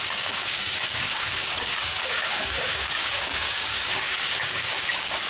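Ground masala paste sizzling in hot ghee in a nonstick kadai, stirred with a silicone spatula. A steady hiss with small crackles and pops.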